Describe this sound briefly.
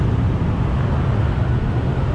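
Street traffic noise: a steady low rumble of vehicles passing, without a break.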